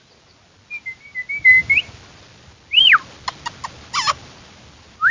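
A person whistling to call Labrador puppies. First comes a wavering whistle, then one that rises and falls, then a few short clicks, and near the end a whistle rising in pitch.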